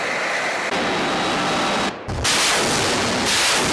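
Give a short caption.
Ship-launched missiles firing one after another, each a loud rushing roar of rocket motors.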